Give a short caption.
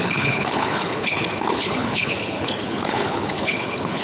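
Tennis shoes squeaking in short chirps on an indoor court amid footsteps, with a few sharp knocks of ball or racket at irregular moments.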